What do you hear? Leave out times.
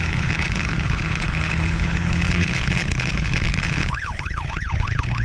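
Police motorcycle engine revving up and down through the gears at speed over steady wind rush, with a two-tone siren sounding on and off.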